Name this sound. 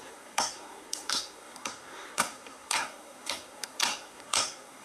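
slime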